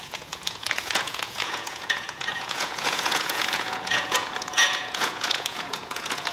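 Crackling and irregular clicking as a stock motorcycle fork spring, wrapped in a towel, is drawn up out of the fork tube: the wrapping rustling and the spring's coils ticking against the tube.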